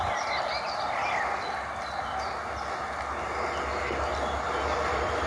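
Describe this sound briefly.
Small birds chirping over the faint low rumble of a distant ČD class 842 diesel railbus approaching.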